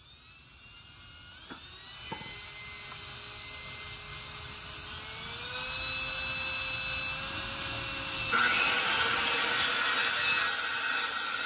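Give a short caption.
Electric power saw cutting wood.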